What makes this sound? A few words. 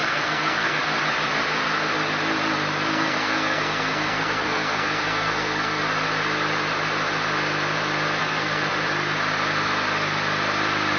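motorcycle engine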